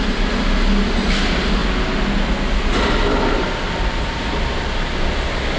wilwerwiltz, station de controlee
At the regional association for the technical inspection of cars. A long row of cars waiting for the inspection. The sound of the control routine recorded inside of the inspection hall.
Wilwerwiltz, Kontrollstation
Bei der regionalen Filiale der technischen Kontrollstation für Autos. Eine lange Reihe von Autos wartet auf die Inspektion. Das Geräusch von der Kontrollroutine, aufgenommen in der Inspektionshalle.
Wilwerwiltz, station de contrôle
Chez l’association régionale pour le contrôle technique des véhicules. Une longue file de voitures attend pour le contrôle. Le bruit de la routine du contrôle enregistré dans le hall d’inspection.
Lellingen, Luxembourg, 13 September 2011